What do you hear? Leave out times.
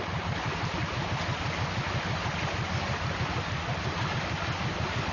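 Swollen, fast-flowing stream rushing steadily, with a low rumble underneath.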